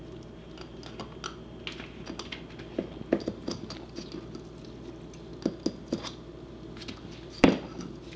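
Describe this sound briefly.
A corgi working an egg with her mouth and dropping it onto the floor to crack it: a scatter of light taps and clicks of eggshell against floor and teeth.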